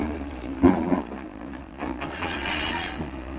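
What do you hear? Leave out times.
Tracked hydraulic excavator working: its diesel engine runs steadily while the bucket scrapes and knocks against boulders and loose stone.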